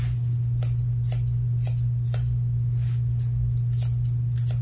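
Grooming shears snipping through a toy poodle puppy's curly coat around its head and ears: a string of short, crisp snips at an irregular pace, about two a second, over a steady low hum.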